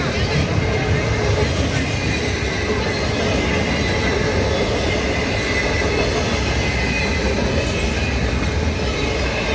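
Double-stack intermodal freight train passing close by at a grade crossing: a steady, loud rumble and rattle of well cars rolling over the rails.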